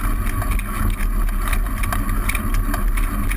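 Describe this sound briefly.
Steady, loud low rumble of wind and road vibration on a bicycle-mounted camera while riding, mixed with the noise of car traffic in the lanes alongside.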